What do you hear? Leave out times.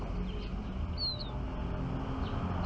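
Small songbirds giving short, sharp falling chirps.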